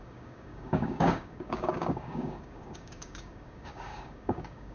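Scattered light clicks, taps and rustles from handling a bubble-wrapped, taped package and a snap-off box cutter, with one louder click about a second in and another sharp click near the end.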